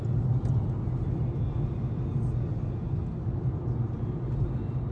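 Steady road and engine noise inside a car's cabin at highway speed, a low even hum.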